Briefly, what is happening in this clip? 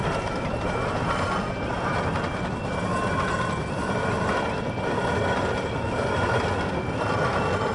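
Level crossing warning alarm sounding its repeating two-tone yelp while a miniature railway train runs across, its wheels giving a continuous rumble on the rails.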